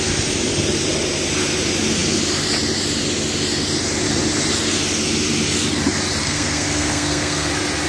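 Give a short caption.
Jet-wash hose-fed brush scrubbing a van's panels in a run of quick irregular strokes, over the steady hum of the wash bay's pump.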